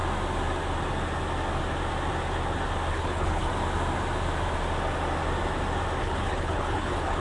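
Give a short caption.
Steady cabin drone of a single-engine propeller plane in flight: a deep, even engine hum with airflow hiss over it, heard from inside the cockpit.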